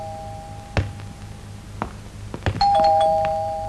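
Two-tone electric doorbell chime ringing ding-dong, a higher note followed by a lower one, each ringing out slowly. The end of one ring fades at the start, and the bell is rung again a little under three seconds in; a few faint clicks fall between the rings.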